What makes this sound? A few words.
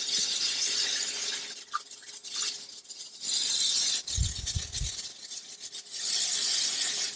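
pouring water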